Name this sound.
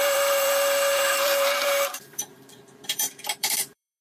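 drill press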